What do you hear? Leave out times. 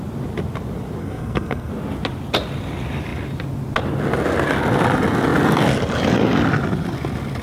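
Skateboard on a concrete path: the wheels roll with a rough noise, and there are scattered sharp clacks of the board's tail and wheels hitting the ground.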